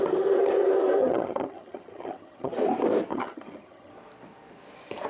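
Cardboard board-game box lid being slid off and handled: a long scraping rub of cardboard for about a second and a half, then a shorter rub about three seconds in.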